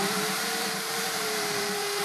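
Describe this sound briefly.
Cordless drill boring into a plywood shield in three long runs, each starting abruptly after a few faint knocks. The motor holds a steady pitch.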